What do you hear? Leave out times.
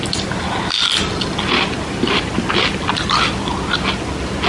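Close-miked eating sounds: irregular crunching bites and chewing of lemon pepper chicken wings and celery sticks dipped in ranch, with a few louder crunches spread through.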